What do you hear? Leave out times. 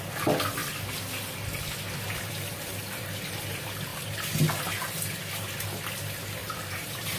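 Water from a kitchen tap running into a stainless steel sink and splashing over pork pieces being rinsed by hand and in a metal colander, with occasional short knocks and clinks.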